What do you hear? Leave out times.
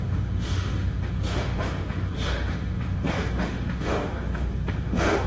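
A man breathing hard from exertion.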